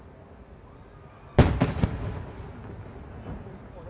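Aerial firework shells going off: three sharp bangs in quick succession about one and a half seconds in, the first the loudest, each followed by a rolling echo that dies away.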